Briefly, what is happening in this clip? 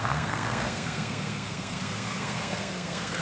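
Ford F-150 pickup's engine revving as it climbs a loose sand hill under load, its pitch rising and falling several times.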